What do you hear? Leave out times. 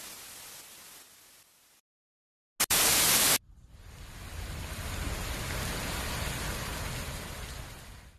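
Static-like noise with no tone in it.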